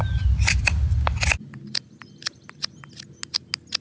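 Knife blade shaving wood in short, sharp carving strokes on a wooden fork blank: about five strong cuts in the first second and a half, then quicker, fainter strokes. A low background rumble cuts off about one and a half seconds in.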